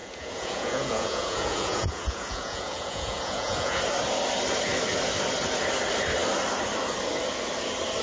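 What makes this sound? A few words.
hair dryer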